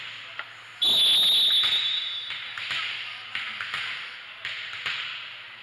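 Referee's whistle blown once about a second in, a single shrill steady tone lasting about a second. Scattered light taps and thuds ring round the gym before and after it.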